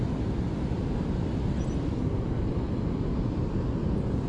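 Steady rush of water pouring out of a reservoir spillway and churning through the tailwater below it.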